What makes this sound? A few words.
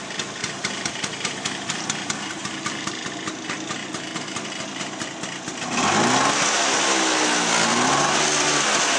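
scooter engine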